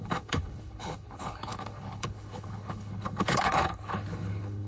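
Hands and a small tool working at plastic dashboard trim: scattered clicks and taps, with a louder scraping rustle about three and a half seconds in, over a steady low hum.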